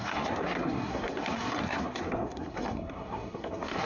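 Dinghy sailcloth rustling and crinkling as the furled mainsail is unwrapped by hand from around the mast, an irregular run of crackles and swishes.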